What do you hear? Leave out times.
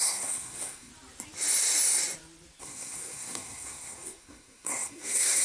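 A person breathing heavily close to the microphone.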